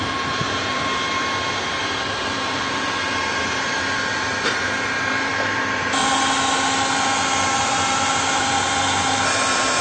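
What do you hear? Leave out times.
Steady industrial machinery noise.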